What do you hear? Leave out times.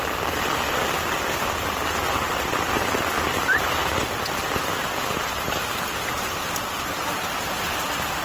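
Heavy rain falling steadily on a wet street.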